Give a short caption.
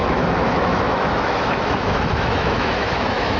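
A Hiroshima Electric Railway streetcar rolling past on street-running track, a steady rumble mixed with city traffic.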